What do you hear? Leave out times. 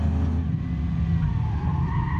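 A car's engine is driven hard through an autocross course, its pitch rising and falling as it accelerates and lifts between corners. The tyres squeal briefly in the corners several times.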